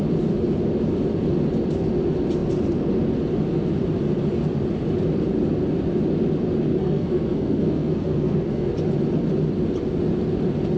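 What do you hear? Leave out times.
Airbus A320 cabin noise at a window seat over the wing during descent: a steady low drone of jet engines and airflow, even in level throughout.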